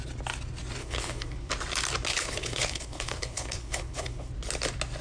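Paper and plastic gift packaging crinkling and rustling in the hands as a ribbon-tied paper gift bag is handled and opened: irregular crackles, busiest about two seconds in.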